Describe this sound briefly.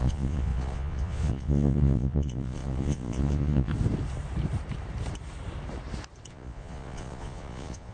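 Door latch and handle clicking.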